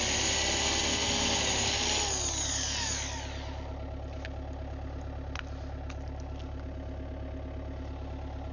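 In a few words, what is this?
power drill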